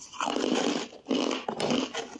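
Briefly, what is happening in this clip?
Hard ice being bitten and chewed close to the microphone: runs of sharp crunches and cracks as the teeth break frost-coated ice chunks, coming in bursts with pauses between bites.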